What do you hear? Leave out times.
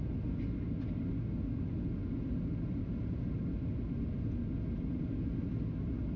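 Steady cabin noise inside a jet airliner in flight: a deep, even rumble of engines and rushing air, with a faint steady whine above it.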